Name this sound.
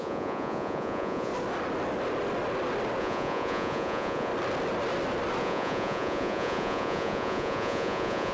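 anchor chain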